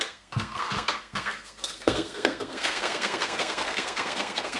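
Plastic shaker bottle being closed with a few clicks and knocks, then shaken rapidly so the milk and protein powder slosh and rattle inside in a fast, steady rhythm.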